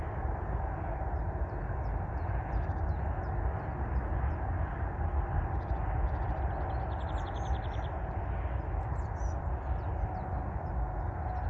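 Small birds chirping now and then over a steady low background rumble, with a quick rapid trill about six and a half seconds in.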